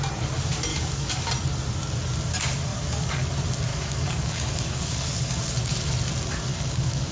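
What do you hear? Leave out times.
Food sizzling on a teppanyaki steel griddle, with metal spatulas scraping and clacking on the plate now and then.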